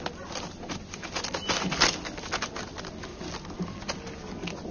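Clear plastic bag crinkling and rustling in irregular crackles and taps as a pigeon is handled on it, the sharpest crackle about two seconds in.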